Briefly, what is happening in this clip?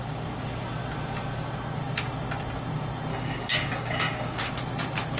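Packets of potassium sorbate and sulfite being opened and poured into a carboy of wine: scattered light clicks and rustles in two clusters, over a steady low background hum.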